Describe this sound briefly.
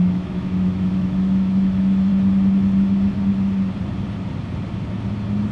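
Boeing 777 turbofan engine starting.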